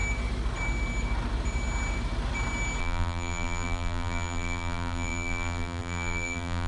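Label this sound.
reversing alarm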